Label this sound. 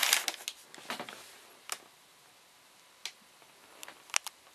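tissue paper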